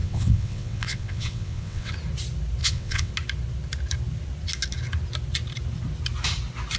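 Scattered light clicks and taps from Ruger American pistol parts being handled and fitted by hand, during work on the takedown lever.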